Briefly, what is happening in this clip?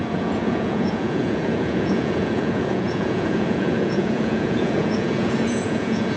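Freight train of covered hopper cars rolling past, a steady rumble and clatter of steel wheels on rail.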